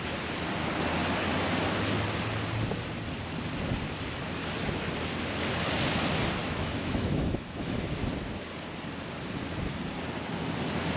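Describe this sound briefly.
Small waves breaking and washing up a sandy beach.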